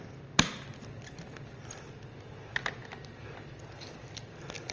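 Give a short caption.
Irwin quick-grip bar clamps being released one by one from a glued-up laminated white oak boat stem and set down on a wooden bench: a string of sharp clicks and clacks at uneven intervals, over a steady low hum.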